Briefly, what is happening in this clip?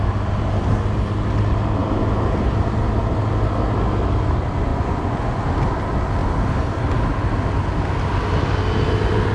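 Honda Click 125i scooter engine running steadily while riding at cruising speed, with steady wind and road noise on the GoPro's foam-covered microphone.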